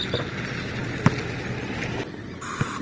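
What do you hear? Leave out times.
Basketball bouncing on an outdoor hard court during a pickup game.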